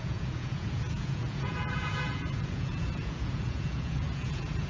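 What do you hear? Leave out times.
Steady low rumble of street traffic.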